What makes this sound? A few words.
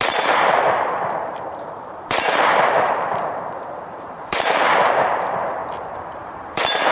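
steel target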